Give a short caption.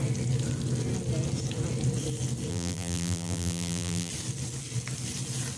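Ground beef and tomato paste sizzling in hot oil in a pan, with a spatula stirring and scraping through the mixture. A steady low hum runs underneath.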